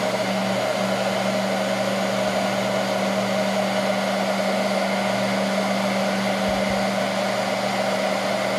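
Hand-held hair dryer running steadily, a continuous rush of air over a low hum, blowing hot air to soften the plastic clips holding a microwave oven's door interlock switch.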